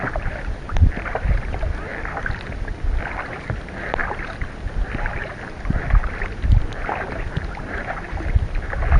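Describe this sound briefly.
Kayak paddle strokes.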